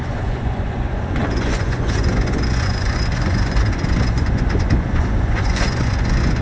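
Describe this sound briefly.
A sailboat's sheet winch being cranked in a series of short spells, its ratchet clicking, as the sails are trimmed. Under it runs the steady low hum of the boat's inboard diesel engine.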